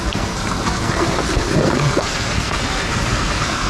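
Shallow water sloshing and trickling, with a few small splashes near the middle.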